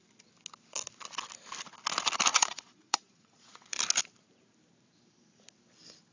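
Burst aluminium can of frozen diet root beer crackling and crinkling in bursts, the loudest a bit past two seconds in and another about four seconds in, with a single sharp click just after three seconds.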